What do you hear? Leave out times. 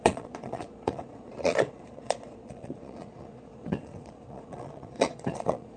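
Serrated knife blade scraping and clicking against a pearl oyster's shell as it is worked between the two halves to pry them open. Irregular sharp clicks and short scrapes.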